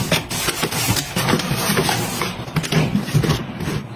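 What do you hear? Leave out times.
Handling noise from plastic refrigerator drawers and storage bins as produce is put away: a run of irregular small knocks, clicks and scrapes.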